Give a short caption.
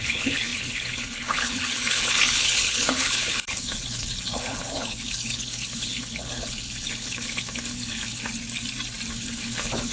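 Rib steaks sizzling in hot olive oil and melting butter in a frying pan.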